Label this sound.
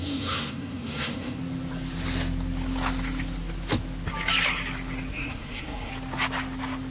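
paper rubbing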